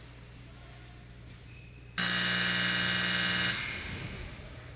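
Ice rink scoreboard horn sounding once, loud and steady for about a second and a half, then echoing away through the arena.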